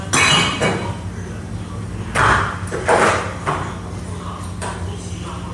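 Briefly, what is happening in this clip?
Kitchen work at the counter: a few sharp knocks and clinks of dishes or utensils.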